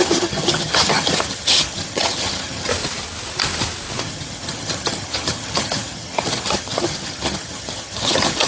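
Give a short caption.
A sheet of paper being folded and creased by hand.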